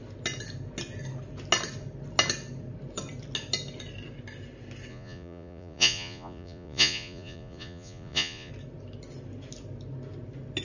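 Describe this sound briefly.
Steel knife and fork clinking and scraping against a glass plate.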